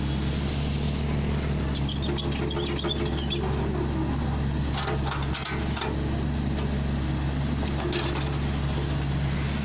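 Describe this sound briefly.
Sany SY55C mini excavator's four-cylinder Isuzu 4JG1 diesel engine running at a steady speed, with intermittent high-pitched squeaks and a few sharp knocks along the way.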